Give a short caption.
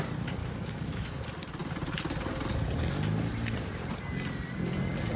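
Car engine running at low speed as the car rolls slowly over a dirt yard, heard from inside the cabin: a steady low hum.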